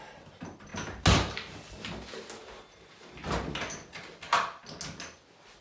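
Door being opened and an over-the-door swing's padded anchors pulled off its top edge. A sharp knock about half a second in, then rustling of straps with a few lighter knocks.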